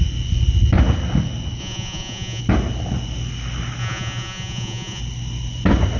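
Distant aerial firework shells bursting: three sharp booms, about half a second in (the loudest), about two and a half seconds in, and near the end, over a steady chorus of night insects.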